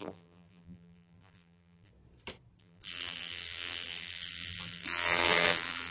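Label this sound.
file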